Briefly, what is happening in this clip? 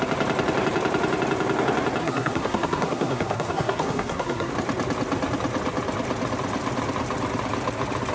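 Vintage Marshall tractors' single-cylinder two-stroke diesel engines running, a steady rapid thumping beat throughout.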